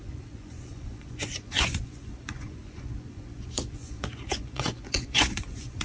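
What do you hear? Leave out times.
Foil trading cards being handled and slid one behind another in the hands: faint, scattered clicks and swishes, about ten in all, irregularly spaced.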